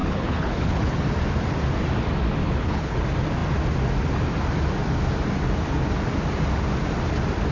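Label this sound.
stream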